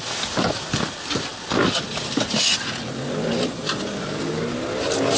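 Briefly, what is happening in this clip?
Clicks, knocks and handling of wood and tools.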